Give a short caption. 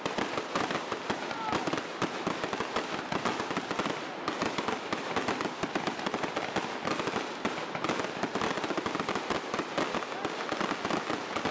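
Fireworks display in a rapid, unbroken barrage.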